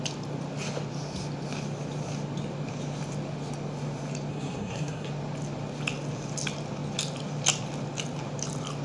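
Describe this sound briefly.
Close-up eating sounds: a man chewing and smacking while mixing rice by hand on a metal plate, with scattered sharp clicks over a steady low hum.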